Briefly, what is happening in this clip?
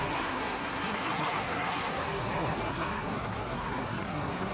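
Heavy wind rush over a camera mounted on the outside of a car driven at speed on a race track.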